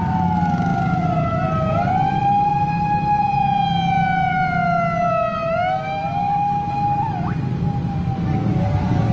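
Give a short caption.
Vehicle sirens in a moving motorcade, wailing in slow sweeps.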